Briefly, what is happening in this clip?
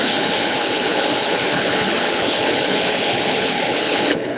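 Sandpaper hissing against a metal lighter body spun in an electric drill, with the drill's steady motor whine underneath.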